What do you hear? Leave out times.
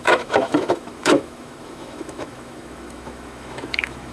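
Handling noise from a model aircraft engine cowl and a paper template on a workbench: a quick run of light clicks and knocks.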